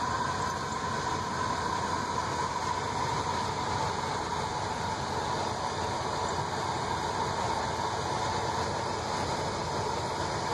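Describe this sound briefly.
Ford 351 Windsor V8 running at a steady idle, heard close up in the open engine bay, with a steady whir over the engine noise. It runs smoothly.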